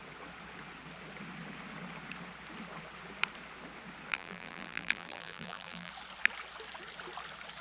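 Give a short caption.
Steady rush of stream water flowing over a shallow rocky riffle.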